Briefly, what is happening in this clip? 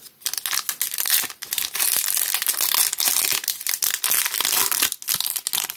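Foil wrapper of a baseball card pack being torn open and crinkled by hand.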